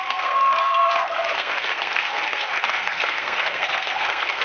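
Theatre audience applauding steadily, with a few long held cheers from the crowd in the first second and a half.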